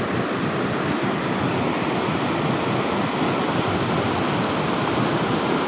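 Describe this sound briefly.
Water spilling over the full length of a low concrete river weir into churning white water below: a steady rushing.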